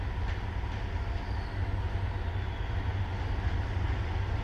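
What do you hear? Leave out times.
BR232 'Ludmilla' diesel locomotive running under load as it approaches with a freight train, its V16 diesel engine a deep, steady rumble that grows steadily louder.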